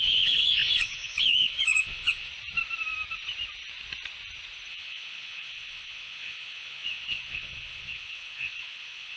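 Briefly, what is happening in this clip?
Bald eagles calling with high-pitched whistled chirps.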